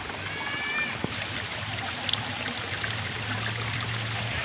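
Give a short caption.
Outdoor ambience: a steady rushing noise.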